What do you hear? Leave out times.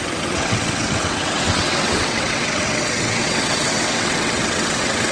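Hyundai Creta engine idling steadily shortly after being started.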